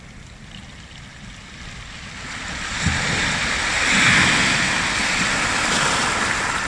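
A small wave washing up a pebble beach: the hiss of water on shingle swells about two and a half seconds in, peaks near the middle and fades away, with one short sharp click near the end.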